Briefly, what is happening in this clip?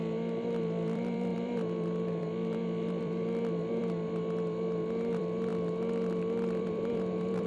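Snowmobile engine running hard and steady as the machine drives across snow, heard from on board.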